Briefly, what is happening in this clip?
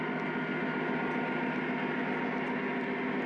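Lionel O-gauge model freight train running steadily on three-rail track: cars rolling by with wheel noise, over the steady droning diesel engine sound of the Lionel Legacy Union Pacific ES44 locomotives.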